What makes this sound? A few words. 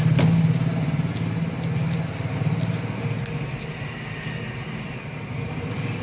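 engine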